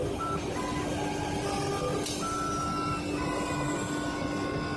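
CNC wood lathe running with its rotating brush sanding head working against a spinning carved wooden baluster. It is a steady mechanical noise with a constant low tone and short higher tones that step up and down in pitch, and there is one sharp click about two seconds in.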